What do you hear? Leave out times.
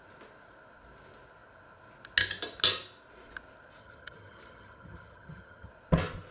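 Kitchenware clattering: a metal spoon and dishes knocking together in a series of sharp clinks.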